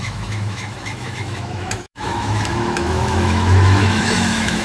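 Wire whisk beating a thick yogurt and condensed-milk batter in a bowl, a soft scraping and stirring, over a low rumble that swells about four seconds in. The sound cuts out to silence for a moment about two seconds in.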